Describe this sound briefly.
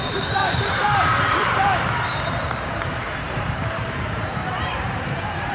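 Basketball game on a hardwood court in a large gym: the ball dribbled and bouncing in many sharp strikes, under players and spectators calling out.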